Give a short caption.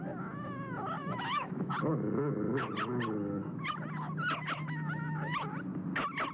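Two dogs fighting: a small terrier yelping and whimpering in high, wavering cries while a Doberman growls.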